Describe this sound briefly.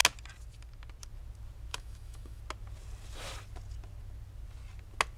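Plastic snap clips of a laptop's bottom cover popping loose one at a time as a plastic pry pick works along the seam: scattered sharp clicks.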